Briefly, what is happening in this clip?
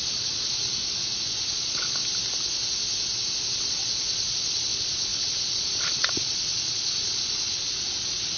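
Propane hissing steadily out of a bullet hole in a mini propane cylinder, a high even hiss of escaping gas that feeds a small flame at the leak.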